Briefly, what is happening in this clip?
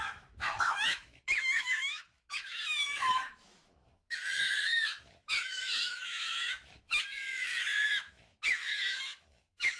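A cat and a small dog fighting.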